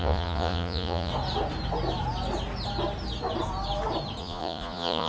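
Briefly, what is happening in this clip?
Chickens clucking.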